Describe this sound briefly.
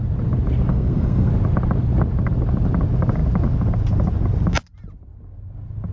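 A vehicle's motor running steadily with a low hum under rushing noise as it moves along.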